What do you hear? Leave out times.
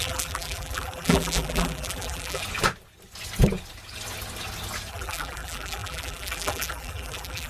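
Kitchen faucet running steadily into a stainless steel sink, flushing chlorinated well water through the house lines.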